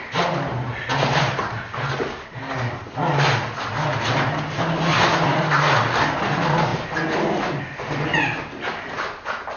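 Two dogs making excited noises as they jump and scramble about on a rug, with a low, wavering sound running under most of it.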